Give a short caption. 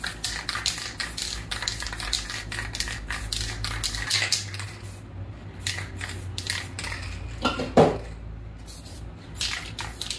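Aerosol spray-paint can being shaken in three bouts, its mixing ball rattling rapidly against the metal.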